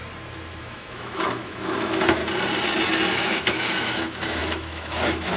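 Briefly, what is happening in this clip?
The back panel of an RCA 9-X-562 radio cabinet being worked loose and pulled off. A few light clicks come first.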